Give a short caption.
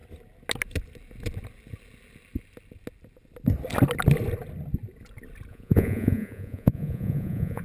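Muffled water sound heard from underwater: a splash as it goes under.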